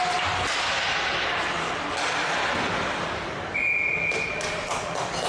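Ice hockey play in an indoor rink: skates scraping the ice, with sharp clacks and knocks of sticks and puck. About four seconds in, a short high whistle blast sounds.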